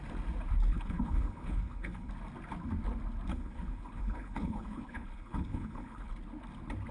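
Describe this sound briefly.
Water splashing and rushing along the hull of an OC6 outrigger canoe under paddle.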